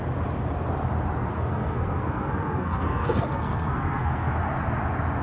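Steady road traffic noise from a highway, with one vehicle passing about two to four seconds in. A brief light splash in shallow water about three seconds in as the fish is let go.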